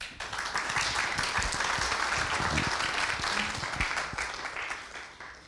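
Audience applauding at the end of a talk; the clapping starts suddenly and dies away near the end.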